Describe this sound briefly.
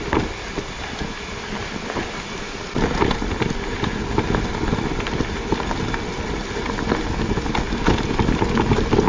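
An electric mountain bike riding down a dirt trail: tyres crunching over gravel and roots with rattling knocks from the bike, over a steady rumble.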